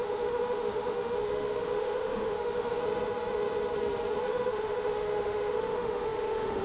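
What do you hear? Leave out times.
ZMR250 mini quadcopter's brushless motors and propellers whining in flight as heard from the onboard camera.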